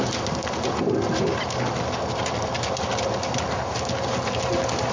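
Horse's hoofbeats on arena dirt at a lope, a run of soft, quick strikes. A brief, louder low rush of sound about a second in.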